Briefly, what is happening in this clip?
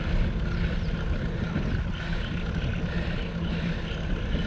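Wind on the GoPro's microphone and tyre and road noise from a moving bicycle.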